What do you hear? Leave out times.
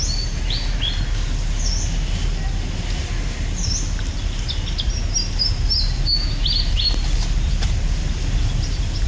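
Outdoor background with a steady low rumble and scattered short, high bird chirps.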